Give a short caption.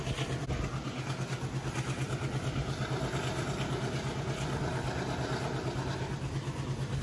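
ALCo WDG3A diesel locomotive's 16-cylinder 251 engine chugging hard under load.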